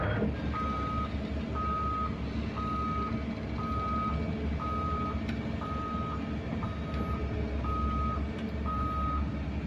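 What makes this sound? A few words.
backup alarm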